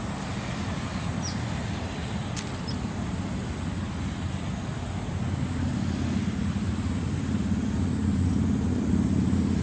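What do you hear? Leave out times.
A passing motor vehicle.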